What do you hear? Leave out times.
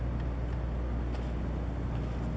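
Motorboat engine running steadily under way, a low even hum.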